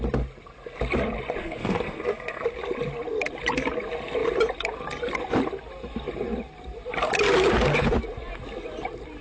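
Water churning and gurgling around a camera held underwater, with many small knocks and a loud rush of bubbles and water about seven and a half seconds in.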